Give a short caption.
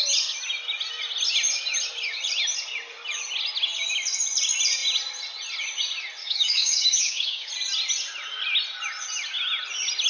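A dense chorus of many small songbirds chirping and twittering, high-pitched and overlapping without a break.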